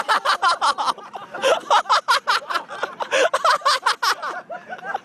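People laughing hard close by: a long run of quick, pitched ha-ha pulses, several a second, easing off briefly near the end before picking up again.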